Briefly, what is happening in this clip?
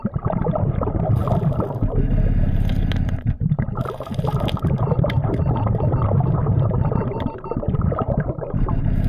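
Underwater noise of a diver on a BLU3 Nemo surface-supplied dive system.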